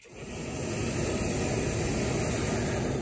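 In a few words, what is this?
balloon burner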